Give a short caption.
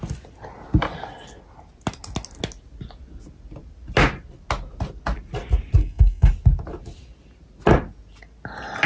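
Scattered knocks and taps of a plastic sand mould and hands on a tabletop while kinetic sand is pressed and shaped.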